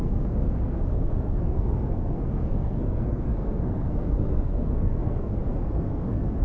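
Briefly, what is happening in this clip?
Brown noise: a steady, deep hiss with most of its weight in the bass and little treble, unchanging throughout.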